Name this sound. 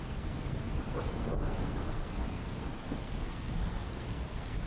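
thunderstorm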